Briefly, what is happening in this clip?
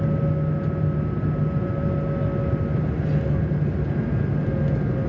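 Inside the cabin of an Airbus A220-300, its Pratt & Whitney PW1500G geared turbofans and the rushing air make a steady hum with a few held tones through the final approach.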